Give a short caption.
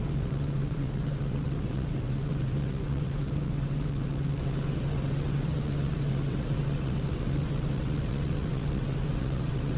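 Helicopter in flight: steady, unbroken engine and rotor drone.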